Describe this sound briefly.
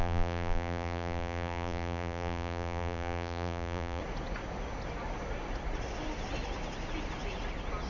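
Railway station ambience: a steady low rumble.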